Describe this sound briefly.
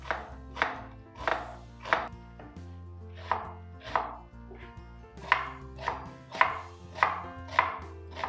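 Chef's knife slicing an onion into thin half-rings on a wooden cutting board.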